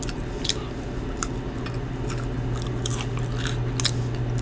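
A person chewing an ice cream cone: faint, irregular crunching clicks, over a steady low hum.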